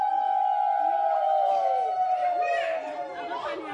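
Several women ululating (Odia hulahuli) together in one long, high, held trill, which tails off with a falling pitch about three seconds in.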